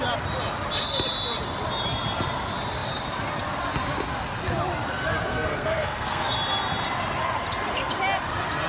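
Busy sports-hall din: many voices chattering and volleyballs being hit and bouncing across the courts, with short high-pitched whistle tones about a second in and again about six and a half seconds in.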